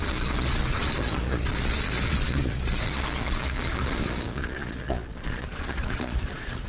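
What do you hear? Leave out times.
Mountain bike riding down dry dirt singletrack: tyres rolling over dirt and leaves and the bike rattling over bumps, with a steady high whir that comes and goes, the rear hub buzzing while the rider coasts.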